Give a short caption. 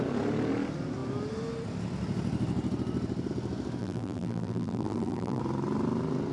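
A column of motorcycles riding past at low speed, many engines running at once, with repeated rising revs as bikes open the throttle and pull away.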